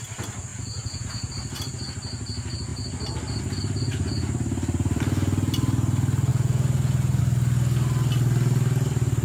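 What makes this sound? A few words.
engine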